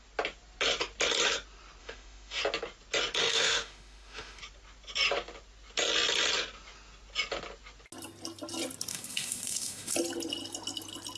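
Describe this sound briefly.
A steel pet bowl scraped and knocked about on a wooden floor in irregular short bursts.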